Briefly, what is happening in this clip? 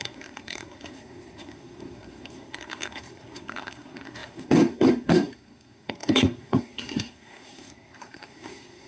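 Hands handling and flexing a stitched leather holster: soft crinkling, rustling and scraping with small clicks.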